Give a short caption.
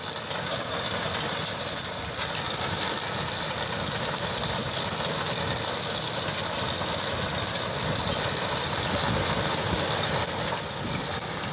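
Tractor engine running steadily while it pulls a tractor-mounted potato digger, with the digger's shaking elevator rattling as it sifts soil and potatoes.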